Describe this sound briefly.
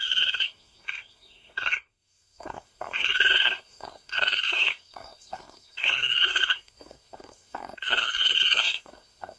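Raccoon calling.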